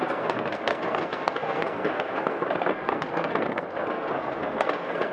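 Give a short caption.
Many fireworks going off at once all around: a dense, unbroken crackle with frequent sharp bangs and pops overlapping throughout.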